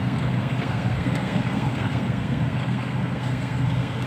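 Steady low mechanical hum, with hands squishing and mixing raw chicken pieces in marinade in a metal tray.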